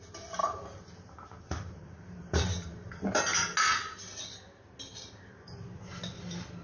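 Nonstick frying pan knocking and clinking against the metal grate of a gas stove as it is set down and shifted, a handful of sharp metal clinks, the loudest cluster in the middle.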